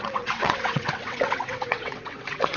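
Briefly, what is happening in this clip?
Springer spaniel splashing as it wades through a shallow stream, with many short sharp splashes.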